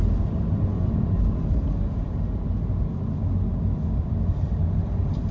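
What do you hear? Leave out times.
Car driving in city traffic: a low engine and tyre rumble, quiet while stopped at a red light.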